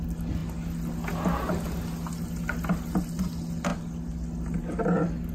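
A wooden stir stick stirs sparkling mineral water in a plastic cup, with a soft fizz of carbonation and scattered light clicks and scrapes of the stick against the cup.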